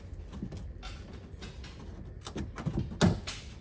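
A plastic headliner clip snapping out of its oval mounting hole in a Mercedes Sprinter van's body: a sharp snap a little over three seconds in, after a few faint clicks and rubbing sounds as the panel is worked loose.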